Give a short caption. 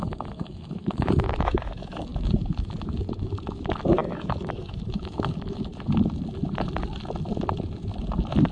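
Muffled underwater sound picked up by a camera held below the surface: water gurgling and rumbling with scattered short knocks and thuds.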